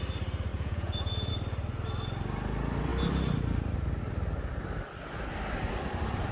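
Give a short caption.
Honda Wave 110 motorcycle's small single-cylinder four-stroke engine running as it is ridden along the road.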